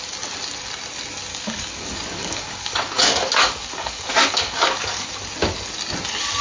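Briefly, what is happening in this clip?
Butter with garlic and shallot sizzling gently in a stainless steel sauté pan, with a few scattered knocks and clinks.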